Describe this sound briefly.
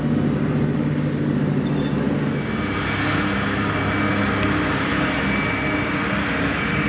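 Jet engines of a taxiing Qatar Airways Airbus A340-500, four Rolls-Royce Trent 500 turbofans, running as a steady low rumble.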